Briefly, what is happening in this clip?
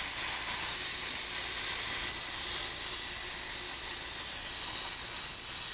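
Lotos Cut40D air plasma cutter, set to 40 amps, cutting 1/8-inch aluminium tread plate.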